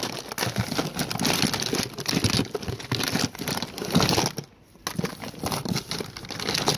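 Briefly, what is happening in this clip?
Crinkling and rustling of plastic-packaged cosmetics being handled and rummaged through in a box, with irregular crackles and clicks. The sound pauses briefly a few times.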